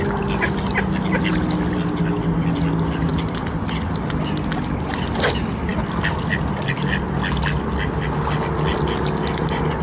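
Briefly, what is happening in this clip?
Mute swans and Canada geese feeding in shallow water, with sharp clicks and dabbling from their bills and a few short falling calls. A steady low hum lies under it.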